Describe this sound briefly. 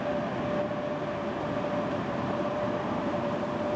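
Electric locomotive hauling double-deck InterCity coaches passing close by, running with a steady whine over the rumble.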